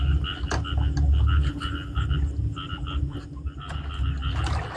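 Frogs calling in a chorus at a pond at night, a run of short repeated notes several times a second, with a low rumble and a single click about a second in.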